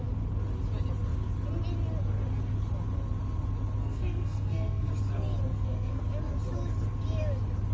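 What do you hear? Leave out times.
A boat's engine runs with a steady low drone as it cruises, and indistinct voices talk in the background.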